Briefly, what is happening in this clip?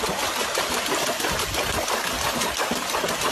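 Dog paddling its front legs fast in a plastic tub of water, a dense, rapid, continuous splashing and churning.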